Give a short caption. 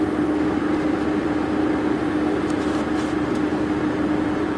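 Steady appliance hum with one constant mid-pitched tone over a soft whir, unchanging throughout.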